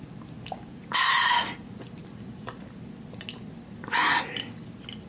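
A person sipping a drink through a metal straw from a glass jar: two loud airy slurps, about a second in and again about four seconds in, with small mouth and swallowing clicks between.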